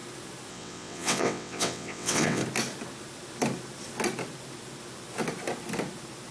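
A kitten's claws catching and scraping on window-screen mesh as she climbs it: an irregular scatter of sharp clicks and scratches, starting about a second in, some in quick runs.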